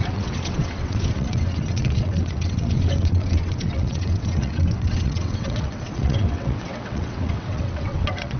a stall with shoddy souvenirs set up on a beach. wooden and shell wind bells winging in the strong wind.